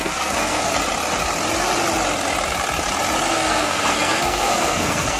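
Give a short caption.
Steady low engine drone, like a tractor idling, heard with a remote-control model tractor.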